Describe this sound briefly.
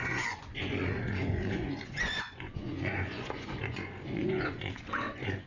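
A group of young white pigs squealing loudly and without a break.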